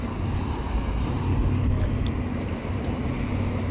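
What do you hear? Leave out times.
A steady low engine drone.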